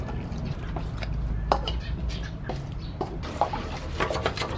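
Utensils clinking and scraping against a pot or bowl during stirring or mixing, with irregular sharp knocks, the loudest a little under two seconds in.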